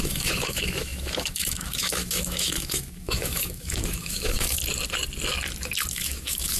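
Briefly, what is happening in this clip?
Close-miked eating by hand: wet chewing and mouth sounds with irregular sharp crunches, and fingers squishing rice and chilli sambal together on the plate.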